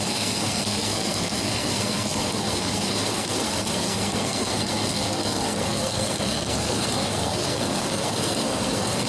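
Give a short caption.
Skewered, dry-rubbed ribs sizzling on a grill grate: a steady sizzling hiss that starts abruptly a moment in, with a faint low hum underneath.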